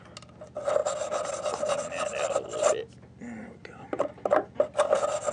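A tool scraping against the wood inside a birdhouse, clearing out its clogged drain hole. There is one long stretch of scraping about half a second in, shorter scrapes after it, and another long stretch near the end.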